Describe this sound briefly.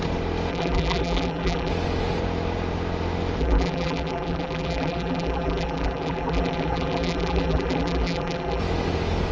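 Small 250 cc motorcycle engine running steadily at cruising speed, its pitch and loudness holding constant over a strong low rumble.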